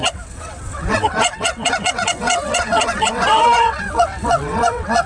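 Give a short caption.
A flock of Canada geese honking, many calls overlapping at once.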